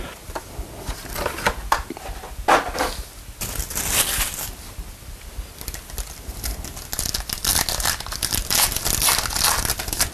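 A foil trading-card pack from a 2017-18 Select Basketball box being handled and torn open, its wrapper crinkling. Light rustles and taps come early with a sharp snap about two and a half seconds in, and the densest tearing and crinkling comes in the last couple of seconds.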